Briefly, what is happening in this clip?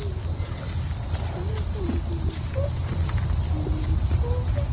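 Insects chirping.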